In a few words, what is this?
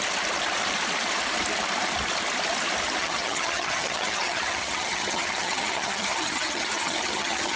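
stream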